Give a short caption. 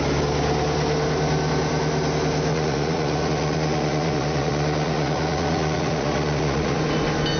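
EMD SW-800 switcher locomotive working.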